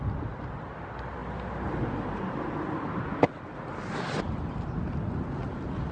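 Camera handling noise: rubbing and rustling against the microphone, with one sharp knock about three seconds in, followed by half a second of hissing rubbing against jacket fabric.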